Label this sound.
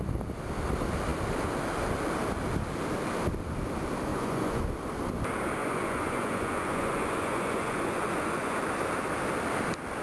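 ocean surf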